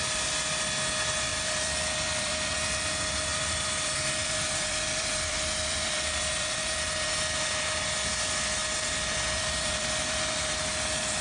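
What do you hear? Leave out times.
Sun Joe battery-powered pressure washer running, a steady motor-and-pump whine under the hiss of its water jet spraying an air-conditioner evaporator coil.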